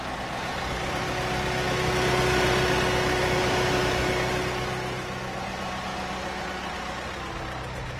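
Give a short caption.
Ford Figo engine idling with its air-conditioning compressor engaged and the radiator fan running, a steady hum.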